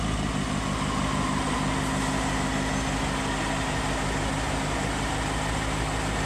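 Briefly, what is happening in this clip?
Hamann-kitted BMW M5's twin-turbo V8 running and blipped through its quad exhaust, in several short cuts with brief breaks.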